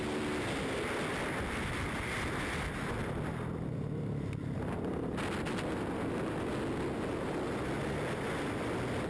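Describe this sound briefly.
Yamaha YZ450F's single-cylinder four-stroke engine revving hard under acceleration, its pitch climbing repeatedly through the gears.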